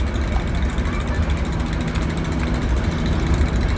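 Class 08 diesel shunter's English Electric six-cylinder engine running steadily as the locomotive pulls away hauling a coach, with a deep rumble.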